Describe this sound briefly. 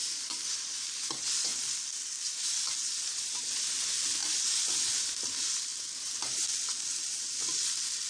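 Chicken and chunks of ash gourd and eggplant sizzling in a hot stainless steel wok while a metal spatula stirs them, scraping and clicking against the pan.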